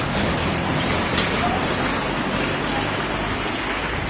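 Birds chirping in short, high chirps over a steady background hiss.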